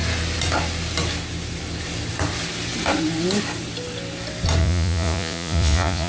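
Metal spatula stirring and scraping freshly added chayote, ground chicken and tomato around a metal wok, over a sizzle of frying. The spatula knocks against the pan several times.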